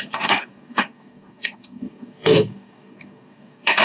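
Scattered short clicks and taps from hands handling the knitting and tools, with one louder knock about two and a half seconds in and a quick pair of clicks near the end.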